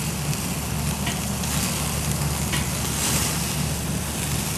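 Bacon-wrapped filet mignons searing over hot charcoal on a kettle grill: a steady sizzle with a few faint crackles. This is the final direct-heat sear of a reverse sear, putting a crust on the outside.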